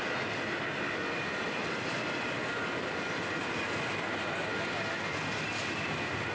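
Double-stack intermodal freight train rolling steadily through a grade crossing: a continuous rumble and clatter of the well cars' wheels on the rails, with a faint steady high squeal over it.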